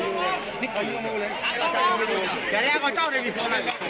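Crowd of spectators chattering, many voices talking over one another.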